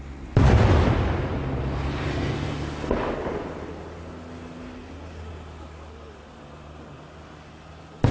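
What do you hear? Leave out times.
Aerial firework shells bursting, heard from a distance.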